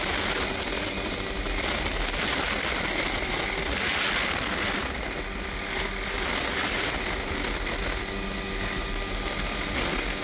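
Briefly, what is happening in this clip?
Tour helicopter in flight with its doors off: steady rotor and turbine engine noise with constant high whining tones over a low rumble.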